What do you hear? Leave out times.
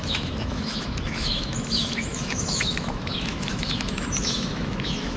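Cats chewing and lapping wet cat food from a foil tray, giving small wet clicks and smacks.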